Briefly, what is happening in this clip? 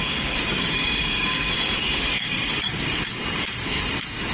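Slide hammer puller striking repeatedly, its heavy steel weight slammed against the stop to draw a plug out of a slewing bearing's outer ring. A few sharp metallic knocks come first.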